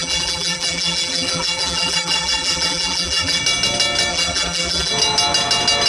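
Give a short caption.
Railroad grade-crossing bell ringing in quick, even strokes as the crossing gates lower.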